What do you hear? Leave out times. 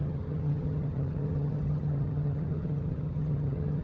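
Airbus A320 cabin noise heard from a window seat on the arrival descent: a steady low rumble of jet engines and airflow, with a humming engine tone that drifts slightly up and down in pitch.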